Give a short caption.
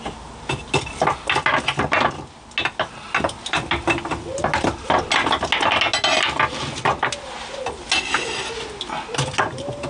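Burning kindling stacks knocked over with a metal poker and logs put into a wood-fired pizza oven: clattering knocks of wood and metal on the oven floor.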